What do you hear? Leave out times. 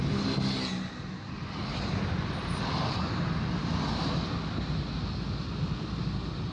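Steady road and engine rumble of a moving car heard from inside the cabin, with the rushing noise of vehicles passing several times.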